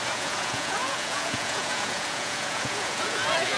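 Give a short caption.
Fountain jets splashing steadily into a shallow pool, with the chatter of a crowd of people around it.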